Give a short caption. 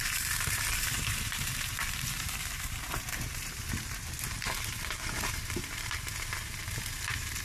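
Sesame buns toasting in a hot pan over a wood fire: a steady sizzle with scattered sharp pops and crackles.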